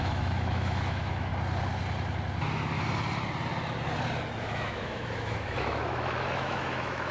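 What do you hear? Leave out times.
A main battle tank driving fast over sand.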